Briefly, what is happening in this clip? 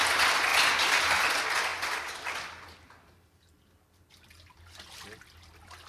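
Congregation applauding a baptism by immersion.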